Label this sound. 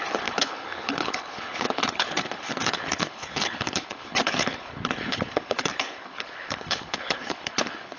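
camera rattle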